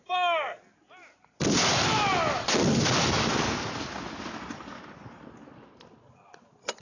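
Two black-powder cannon shots about a second apart, each sudden and loud, followed by a long rolling rumble that fades over a few seconds.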